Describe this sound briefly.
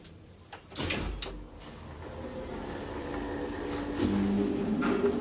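A 1964 KONE traction elevator car travelling between floors: a steady low hum of the moving car, broken by several sharp clicks and knocks.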